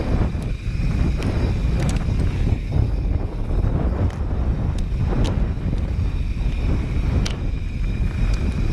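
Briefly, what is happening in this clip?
Wind buffeting the camera microphone over the rumble of mountain bike tyres rolling fast on a dusty, rocky trail, with a few sharp knocks and rattles as the bike goes over stones.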